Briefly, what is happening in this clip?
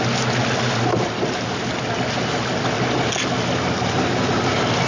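Boat engine running steadily at low speed, a low hum under a steady wash of wind and water noise.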